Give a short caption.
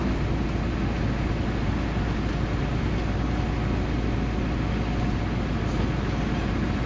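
Steady low engine and road rumble of a classic 1957 Chevy driving slowly, heard from inside the car.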